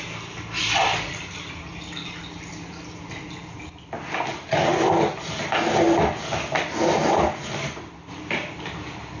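Microfibre flat mop pad being drawn up through the wringer slot of a flat-mop bucket, water squeezed out and dripping into the bucket. A run of several short strokes comes about halfway through.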